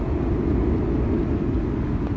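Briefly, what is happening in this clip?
Low rumble of an American Airlines jet's engines as it climbs away after takeoff, fading.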